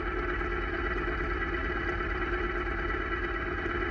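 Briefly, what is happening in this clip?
Motorcycle engines idling in a stopped group with a steady note.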